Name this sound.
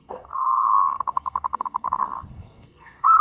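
zebra dove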